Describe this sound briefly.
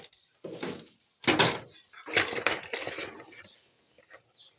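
Plastic toys clattering and rustling as they are pulled off a shelf and handled, in several separate bursts.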